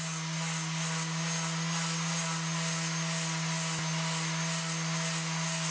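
Electric finishing sander running at a steady speed, its pad sanding a 3D-printed plastic sword blade: an even motor hum over the hiss of the abrasive.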